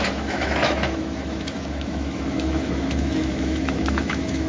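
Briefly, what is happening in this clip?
Diesel engines of Sany crawler excavators running close by with a steady low hum, with scattered knocks and crackles from the machines working over mud and branches.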